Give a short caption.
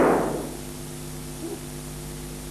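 Four pistol shots fired from blank cartridges, in two pairs.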